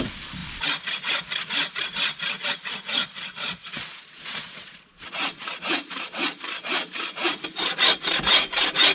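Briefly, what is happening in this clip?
A hand bow saw cuts through a fallen log in rapid back-and-forth strokes.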